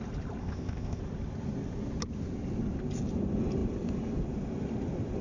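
Steady rumble of wind on the microphone over surf on a rocky shore, with a few sharp clicks about midway.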